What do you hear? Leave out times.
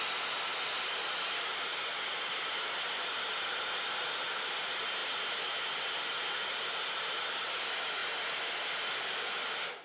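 Two electric ducted fans running hard, blowing air through a 3D-printed two-cylinder air engine: a loud, steady rush of air with a fan whine.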